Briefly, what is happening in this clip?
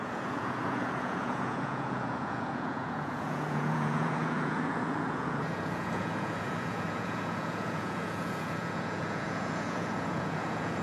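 Motorway traffic noise with vehicle engines running.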